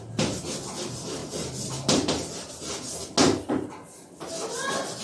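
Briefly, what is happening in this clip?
Chalk writing on a blackboard: scratchy strokes with several sharp taps of the chalk against the board.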